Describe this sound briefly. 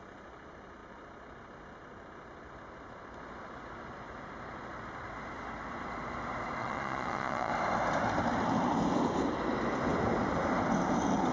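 Two Stadler Regio-Shuttle RS1 diesel railcars coupled together passing close by.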